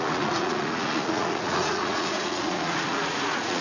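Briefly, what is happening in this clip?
A pack of 360 sprint cars' V8 engines running hard together, a dense, steady mix of overlapping engine notes whose pitches keep wavering up and down as the cars throttle through the turns.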